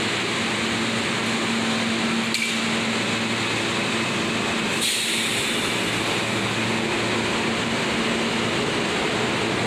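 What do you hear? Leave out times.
NYC subway refuse train of R42 and R32 cars running through an underground station: a steady, loud rumble of steel wheels on rail with a low motor hum.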